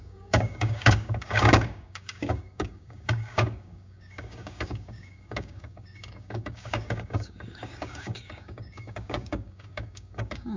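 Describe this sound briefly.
Plastic water filter cartridge being pushed and twisted into its housing in a Samsung refrigerator: irregular plastic knocks, scrapes and clicks over a steady low hum.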